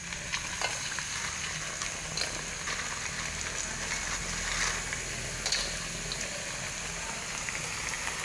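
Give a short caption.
Melinjo crackers frying in hot oil in a pan.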